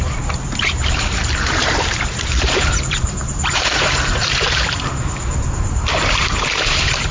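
Hooked snook thrashing at the water surface beside the boat, a run of short, sharp splashes, with wind rumbling on the microphone. Two dull low thumps, about two and a half seconds in and near the end, are the loudest moments.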